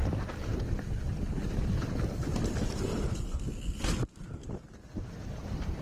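Mountain bike running fast down a dirt trail: wind rushing over the camera microphone, with tyres rumbling and the bike rattling over the ground. A sharp clatter comes about four seconds in, followed by about a second that is much quieter before the rumble picks up again.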